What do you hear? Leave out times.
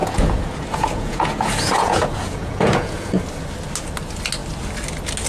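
Scattered clicks, knocks and rustling as a new rear shock absorber is lifted out of its cardboard box and handled.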